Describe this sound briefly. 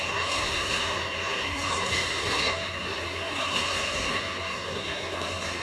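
Arena hall ambience: a low murmur of scattered voices over a steady hum, echoing in a hall with few spectators.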